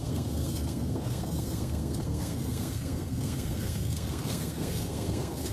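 A boat's motor running steadily under way, with wind buffeting the microphone.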